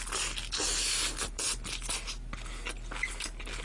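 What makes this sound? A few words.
chewing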